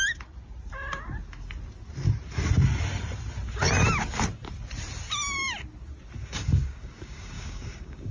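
Kittens mewing: four short, high-pitched mews that fall in pitch, one at the start, another about a second in, and two more around four and five seconds in. A few soft thumps fall between them.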